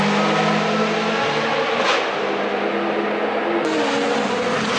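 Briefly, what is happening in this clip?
Isotta Fraschini Tipo 6 LMH-C prototype's 3.0-litre hybrid V6 racing engine passing at speed.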